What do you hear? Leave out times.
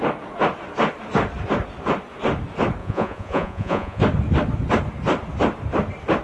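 DB class 23 steam locomotive 23 105, a two-cylinder engine, pulling away with its train: sharp exhaust chuffs with steam hiss, the beats coming quicker as it gathers speed.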